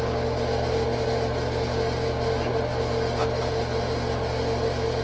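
Steady electrical hum: a low, unchanging drone with a faint higher tone above it.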